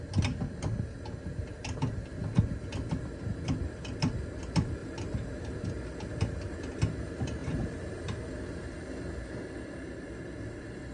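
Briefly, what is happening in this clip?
Vintage Preway P4521 camp stove's pressurized liquid-fuel burner just lit and warming up: the flame sputters with many irregular pops and clicks.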